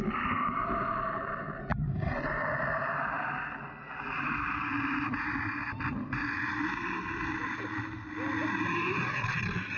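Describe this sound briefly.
Swimming pool water splashing and sloshing close to the microphone, with children's voices shouting and talking in the pool.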